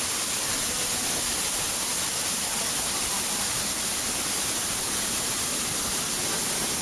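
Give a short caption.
Waterfall cascading over rock, a loud steady rush of falling water close to the microphone.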